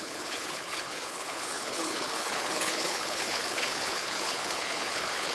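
LEGO trains running on plastic LEGO track: a steady rolling whir with faint clicks, growing a little louder about two seconds in as a freight train's wagons pass close.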